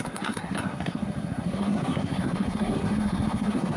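An engine idling steadily nearby, a rapid even beat in the low range, with a few sharp clicks in the first second.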